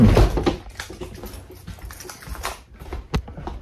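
A man's brief throat-clearing sound at the start, falling in pitch, then faint knocks and clicks from a phone on its stand being carried and handled, with one sharp click near the end.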